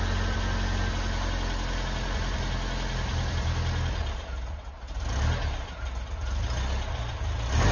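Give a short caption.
Supercharged air-cooled VW flat-four engine, freshly fitted with an AMR500 supercharger kit and Weber IDF carburettor, running just after starting.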